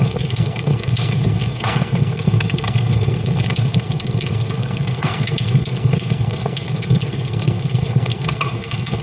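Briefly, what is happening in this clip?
Log fire crackling in a fireplace: irregular sharp pops and snaps over a steady low rumble.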